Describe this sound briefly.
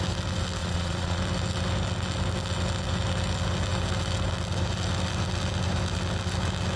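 Self-shielded flux-cored welding arc on 1/16-inch XLR8 wire, crackling steadily through one long continuous pass, with the engine of a Lincoln 305D engine-driven welder running underneath.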